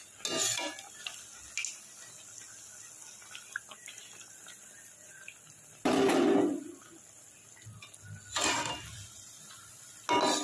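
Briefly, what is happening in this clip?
Perforated metal slotted spoon scraping and clattering against a metal kadai as malpua are turned in hot oil: about eight separate clatters at uneven intervals.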